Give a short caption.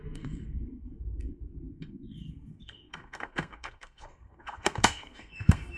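Clicks, taps and knocks of a laptop's plastic case and screws being handled during reassembly.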